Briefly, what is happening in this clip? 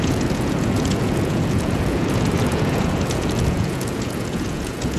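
Steady rain-like rushing noise from a meditation sound bed, with no tones or voice.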